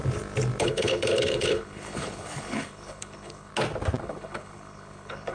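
Handling noise at a scroll saw with its blade slackened and the saw not running. A rattle of about a second comes just after the start, and a sharp metallic click about three and a half seconds in, as the blade is freed at the clamp and threaded through the workpiece.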